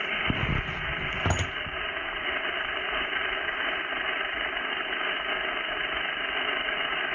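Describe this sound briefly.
Steady static and hiss from an Icom IC-7300 transceiver's speaker on the 11-metre band in upper sideband, cut off above about 3 kHz by the receive filter.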